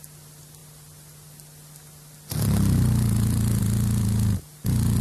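Dragonfly wings buzzing in flight close to the microphone: a loud, low fluttering buzz starts abruptly about halfway in, breaks off for a moment, then comes back. Before it there is only a faint hiss with a low hum.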